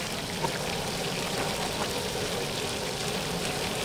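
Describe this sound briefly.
Noodles sizzling and hissing in a steel wok over a gas burner, with a steady low burner hum underneath.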